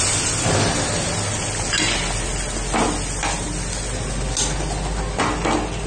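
Water poured into hot tomato-and-onion masala in a metal kadai, sizzling. A metal slotted spoon stirs the thinned gravy and knocks against the pan several times, the sharpest knock about four and a half seconds in.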